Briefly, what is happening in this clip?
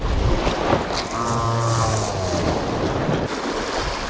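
Sea surf washing on a rocky shore with wind gusting on the microphone.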